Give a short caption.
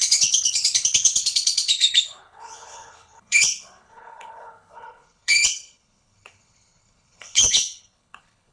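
Lovebird calling.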